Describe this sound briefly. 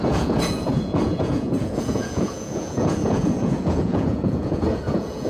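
Freight wagons of a DD51-hauled freight train rolling past, with wheels clattering over rail joints and brief high wheel squeals.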